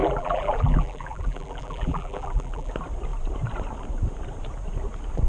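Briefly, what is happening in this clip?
Underwater camera audio.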